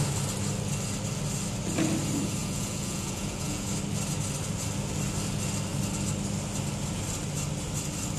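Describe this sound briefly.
Self-cooking rice noodle extruder running steadily while it pushes out strands of rice noodles: an even machine hum with a constant high hiss.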